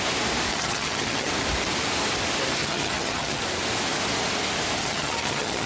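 Fast-flowing muddy floodwater rushing past, a steady, even noise of churning river water.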